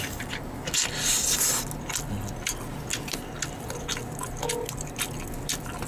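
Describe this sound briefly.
Eating sounds close to the microphone: chewing and biting food, with many small clicks of spoons and chopsticks against dishes and containers.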